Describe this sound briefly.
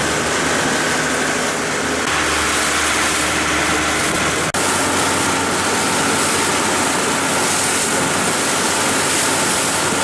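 Motorboat engine running at speed.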